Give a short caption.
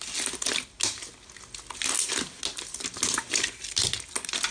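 Hands squishing and kneading slime, a dense run of clicks and crackles. First comes a brown slime studded with small white beads.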